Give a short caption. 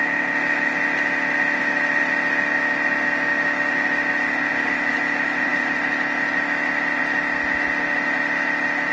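Thermomix kitchen machine's motor running at a constant speed with a steady high whine.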